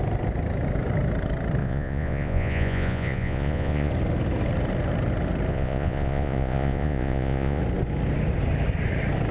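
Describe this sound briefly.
Rental go-kart engine heard onboard at racing speed, its pitch climbing slowly and dropping back as the driver works the throttle, with brief higher-pitched squeals several times.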